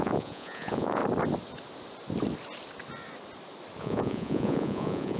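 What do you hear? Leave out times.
Wind gusting across the microphone in irregular bursts, with faint indistinct voices underneath.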